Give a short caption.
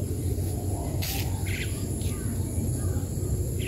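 Birds calling in a rural outdoor ambience.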